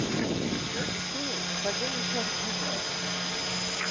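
Small electric RC multi-rotor hovering: a steady whir of its motors and propellers with a constant high whine.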